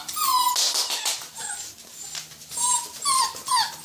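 Rhodesian Ridgeback puppies whining and yipping in a string of short, high, falling squeals while they play, with a burst of scuffling about a second in.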